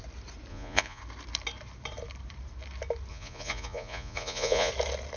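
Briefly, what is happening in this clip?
A titanium spork scraping and tapping in a plastic tub as dried mushrooms, onion and herbs are spooned into a metal pot of melting butter: scattered light clicks and scrapes.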